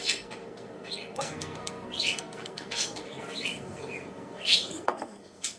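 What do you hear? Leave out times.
Dried parsley being shaken out of a small glass spice jar into a measuring spoon: a run of short, irregular rattling shakes and taps, with light clinks of jar and spoon.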